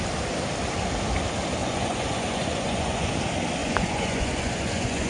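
Steady rushing of flowing water from a stream, with one faint click about four seconds in.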